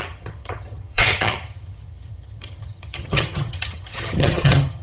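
Plastic knocks and clicks with some rustling as the dust bag and nozzle of a Mailtank SH-15 handheld blower are handled and pulled apart, the blower switched off. The loudest is a dull thud about four and a half seconds in.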